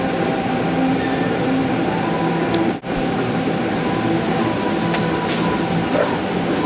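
PR2 robot's steady mechanical hum with faint whining tones that come and go as its arm motors move. There is a short knock about five and a half seconds in.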